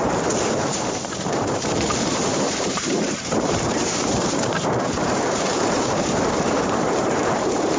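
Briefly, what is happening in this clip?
Steady rushing noise of wind over the microphone mixed with telemark skis hissing and scraping on snow during a fast downhill run.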